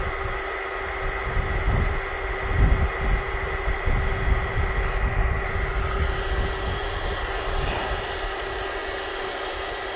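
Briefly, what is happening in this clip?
Wind buffeting the microphone: a steady rushing noise with an irregular, gusting low rumble, under a faint steady hum.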